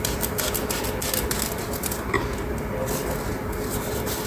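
Scissors cutting through a thin foam sheet: a faint run of quick, crisp snips.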